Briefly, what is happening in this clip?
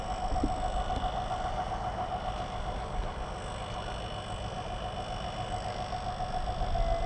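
Soviet 2TE10L diesel locomotive running as it moves slowly: a steady low diesel rumble with a steady whine on top. Its engine is a two-stroke opposed-piston 10D100.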